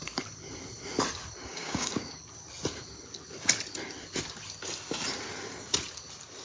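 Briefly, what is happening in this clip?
Irregular footsteps on stony, rubble-strewn ground, with soft knocks and scuffs at an uneven pace, over a quiet outdoor background.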